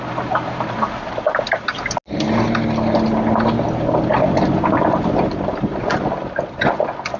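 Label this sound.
truck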